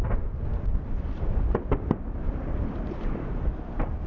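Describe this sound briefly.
Distant aerial fireworks bursting: sharp cracks over a continuous low rumble.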